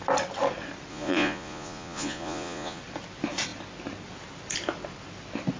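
Scattered soft clicks and knocks at a dinner table: a metal drink can set down, with the wet mouth clicks of chewing and swallowing.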